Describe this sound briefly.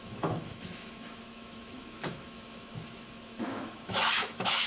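Filleting knife working through a large olive flounder on a plastic cutting board: quiet slicing with a few sharp knocks of blade or fish on the board, over a steady electrical hum.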